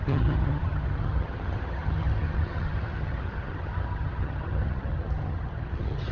cologne, heumarkt, tiefgarage
tiefgarage mittags, ein paar fahrzeuge, türen schlagen, der kassenautomat
soundmap nrw: social ambiences/ listen to the people - in & outdoor nearfield recordings